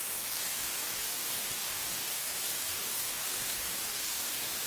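Steady hiss of recording noise from the microphone, with no other sound above it.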